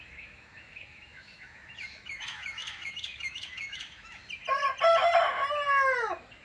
Soundscapes > Other
AMB-Morning,Rooster,Closeup,Crow,OtherBirds-Satungal,Kathmandu,Nepal-12Jul2025-0504H
Morning ambience with rooster, crow, and other birds recorded with iPhone 14 internal microphone. Recorded in Satungal, Kathmandu, Nepal.